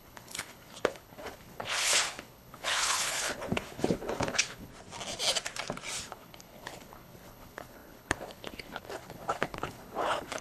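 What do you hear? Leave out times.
Glossy magazine pages being handled and turned: paper rustling and crinkling in several bursts.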